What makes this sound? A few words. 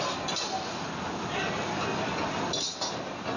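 cooking pan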